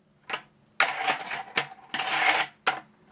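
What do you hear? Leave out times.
Tech Deck fingerboard clattering on a plastic ramp set. Its wheels roll and scrape, and the board clacks against the plastic ramp and rail in repeated runs of sharp clicks with short pauses between.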